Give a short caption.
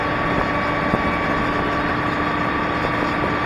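Grove hydraulic crane's diesel engine running steadily with a hydraulic whine whose pitch dips and shifts a few times as the hoist works, heard from inside the operator's cab. A few sharp clicks stand out.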